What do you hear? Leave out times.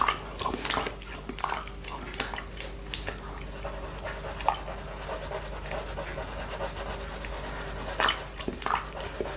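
Close-up mouth sounds of licking and sucking on a glass plate: wet smacks and clicks, with breathing. A coloured pencil rubs on paper underneath.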